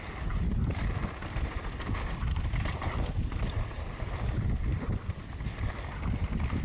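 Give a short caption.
Wind buffeting the microphone over a mountain bike riding fast down a dirt and rock trail: tyres rolling over loose ground and the bike rattling, with frequent small knocks.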